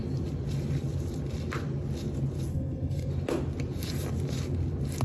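A seasoning jar being handled and shaken while seasoning meat, giving three sharp taps a second or two apart over a steady low hum.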